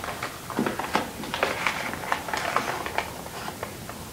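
A sheet of paper being folded and creased by hand, with faint, irregular crinkles and rustles.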